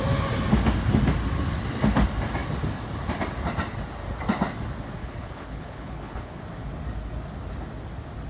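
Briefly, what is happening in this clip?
JR East E231 series electric commuter train accelerating out of the station, its traction motors giving a whine that rises in pitch over a loud rumble of wheels. The wheels clatter over rail joints.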